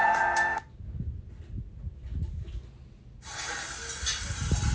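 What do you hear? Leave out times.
Marinated beef sizzling on a tabletop Korean barbecue grill.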